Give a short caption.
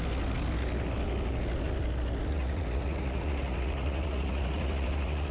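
Helicopter in flight, heard from inside its open-door cabin: steady rotor and engine noise with a low hum and a rushing hiss of air.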